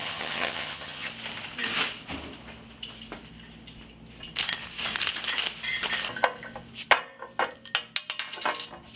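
Glass beer bottles set down one after another on a glass tabletop, a run of sharp clinks that begins about two-thirds of the way through.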